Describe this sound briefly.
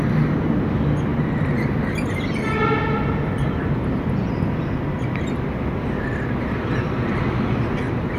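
Steady street background noise with traffic.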